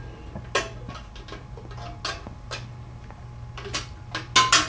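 An imprinter's protective shield being handled and fitted back into place: a series of sharp clicks and clacks, with a quick run of louder ones near the end.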